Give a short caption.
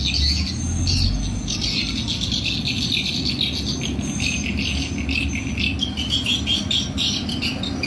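Insects chirping in a dense, rapidly pulsing chorus, with bird chirps mixed in, over a faint low rumble.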